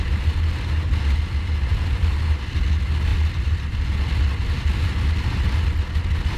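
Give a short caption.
2015 Ducati Multistrada's V-twin engine running at a steady cruise, heard from on the bike, with a constant low rumble of wind on the microphone.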